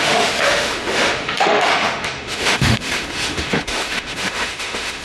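Thin plastic grocery bags rustling and crinkling as they are lifted, set down on a countertop and pulled open, with a dull thump about two and a half seconds in as a loaded bag lands.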